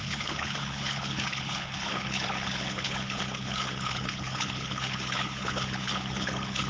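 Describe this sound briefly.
Bullocks' hooves and a wooden plough sloshing through flooded paddy mud, with irregular wet splashes and squelches.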